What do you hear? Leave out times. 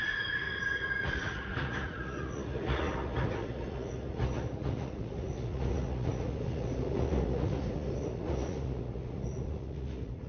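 Passenger train passing on an elevated track.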